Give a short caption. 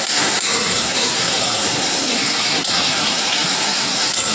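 Paneer gravy sizzling steadily in a steel pan over a gas burner, with a steel ladle clinking against the pan now and then as it is stirred.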